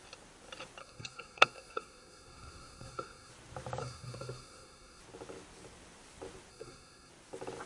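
Handling noise from a scoped rifle with a scope-mounted camera: scattered small clicks, knocks and rustles as the scope is panned, with one sharp click about a second in and some dull thumps a little later.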